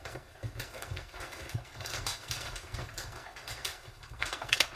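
Handling noise from plastic packaging being rustled and crinkled, with scattered light knocks that come thicker near the end.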